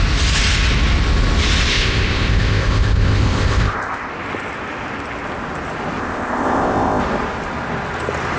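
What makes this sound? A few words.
traffic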